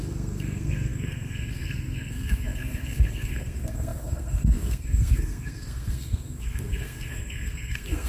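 Rhythmic chirping, several pulses a second, that stops for a couple of seconds midway and then resumes, over a steady low rumble. Two short thumps come about three and four and a half seconds in.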